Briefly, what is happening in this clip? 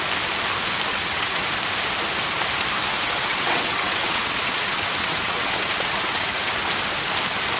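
Steady rain falling: an even, constant hiss with scattered faint ticks of individual drops.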